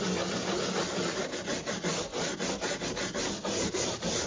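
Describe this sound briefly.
Scrubbing a mold-stained boat seat with a cleaning product.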